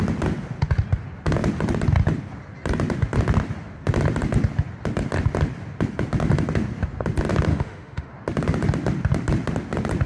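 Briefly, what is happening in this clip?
Fireworks display.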